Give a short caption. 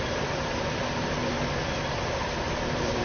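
Steady background hiss with a faint, constant hum underneath: room tone, with no distinct sound events.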